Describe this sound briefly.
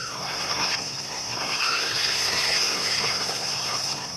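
Steady high drone of insects, with the faint whine of a small electric RC crawler motor as the truck climbs and tips over on a dirt mound.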